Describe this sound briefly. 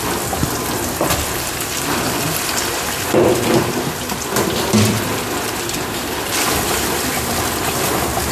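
Food sizzling in oil in a non-stick wok as it is stir-fried, a steady frying hiss with a few knocks of the spatula against the pan.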